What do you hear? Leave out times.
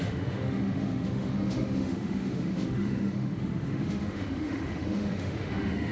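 Ghost train dark-ride car running along its track: a steady rumble of the wheels, with scattered clicks and knocks throughout.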